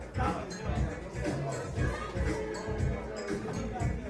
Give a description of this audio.
sweetwater tavern, 400 e congress st, detroit, mi 48226